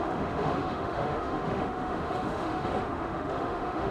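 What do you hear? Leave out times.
KiHa 110 series diesel railcar running, heard from inside the car: a steady drone of engine and running noise, with occasional clicks of the wheels over rail joints.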